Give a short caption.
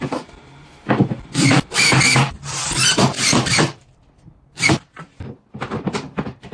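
Short bursts of a cordless drill-driver driving screws, with knocks and clatters of tools and cabinet panels in between.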